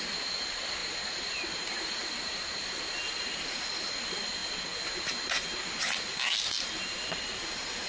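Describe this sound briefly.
Steady high insect drone of the forest, with a few short chirps.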